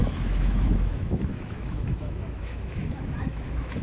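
Wind buffeting the microphone, a heavy low rumble for about the first second that then eases into a steadier rushing noise.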